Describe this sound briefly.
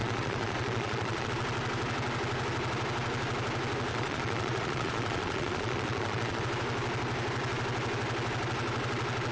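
Lanz Bulldog 55 PS tractor's single-cylinder two-stroke hot-bulb engine running loud and steady as the tractor pulls up a 13% hill, heard from the driver's seat close to the engine.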